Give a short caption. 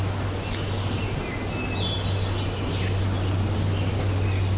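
A steady, high-pitched insect chorus of crickets or cicadas, held at two pitches, with scattered short chirps.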